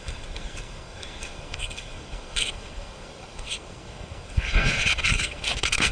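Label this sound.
ATV engine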